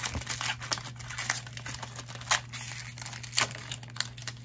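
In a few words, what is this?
card pack wrapper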